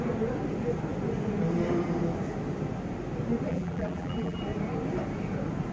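Indistinct murmur of people's voices over a steady background hum in a hall, with a brief high tone about four and a half seconds in.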